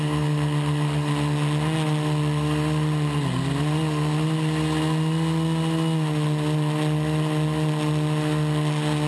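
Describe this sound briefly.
Quadcopter's electric motors and propellers running with a loud, steady hum, heard from the GoPro carried on the craft.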